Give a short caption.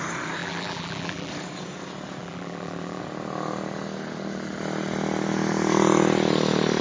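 Road traffic passing close by.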